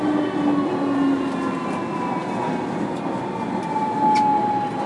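Onboard running sound of a JR Kyushu 305 series EMU motor car: the VVVF inverter and permanent-magnet traction motors whine in thin tones that fall slowly in pitch as the train slows, over a steady rumble of wheels on rail. A single sharp click sounds about three-quarters of the way through.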